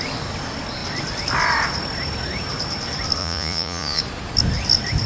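Outdoor ambience of insects: a steady high-pitched buzzing with faint short chirps, and a brief rasping call about one and a half seconds in. A few soft low bumps come near the end.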